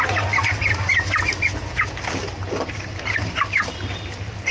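A flock of young white broiler chickens peeping: many short, high calls that slide down in pitch, overlapping irregularly, over a steady low hum.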